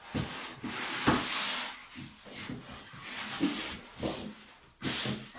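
Packaging being handled off-camera: a run of irregular rubbing and rustling scrapes as polystyrene and cardboard are moved about.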